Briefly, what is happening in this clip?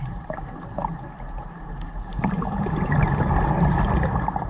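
Scuba diver breathing through a regulator underwater.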